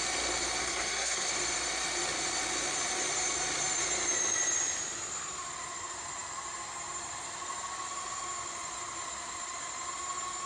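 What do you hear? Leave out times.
Remote-controlled helicopter tug's drive whining steadily as it moves the helicopter.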